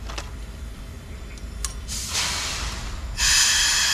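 Steam locomotive venting steam: a hiss starts about two seconds in, then a louder, longer hiss from about three and a half seconds on, over a low rumble.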